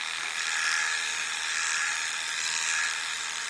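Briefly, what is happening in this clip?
Electric pet clipper running steadily as it shaves through a long-haired cat's coat: a continuous high buzz that swells slightly in level now and then.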